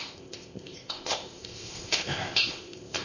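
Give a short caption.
A piglet eating applesauce from a shallow ceramic bowl: irregular wet smacking and slurping, with sharper clicks of its snout against the bowl. A faint steady hum runs underneath.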